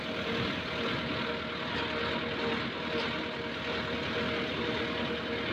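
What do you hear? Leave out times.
Diesel tractor engine running steadily while it pulls and drives a boom crop sprayer, heard close up from the driver's seat.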